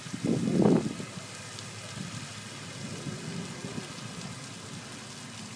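Steady hiss of falling water, with a louder low rumble about half a second in.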